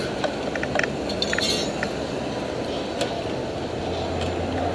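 A group of bicycles rolling slowly past, their metal parts giving scattered light clicks and clinks over steady traffic noise. A low engine hum comes in near the end.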